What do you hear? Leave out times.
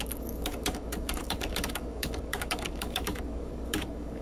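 Typing on a computer keyboard.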